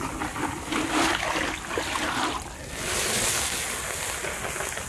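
Water splashed from a bundle of leafy branches onto hot, freshly roasted cashew nuts on the ground, quenching them in a rush of steam so they stop cooking. The noisy rush swells about a second in and again around three seconds in.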